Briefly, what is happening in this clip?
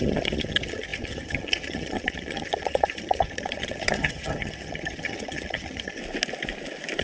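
Underwater ambience picked up by a submerged camera: a muffled, steady wash of water noise, dotted with many small scattered clicks and crackles.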